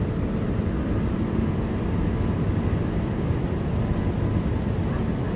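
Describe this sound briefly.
Overhead grab crane running in a steel plant bay: a steady, loud mechanical rumble with a low hum under it as the clamshell grab is moved over the bunker.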